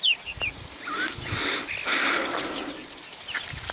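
Outdoor birds giving short, scattered chirps, with a brief rustling noise about two seconds in.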